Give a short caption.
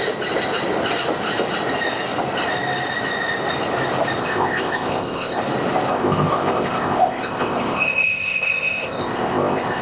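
Alishan Forest Railway steam train's wooden carriages running over the track, heard from a carriage window. The wheels give high, steady squeals that come and go on the curves over a constant rumble of the running gear.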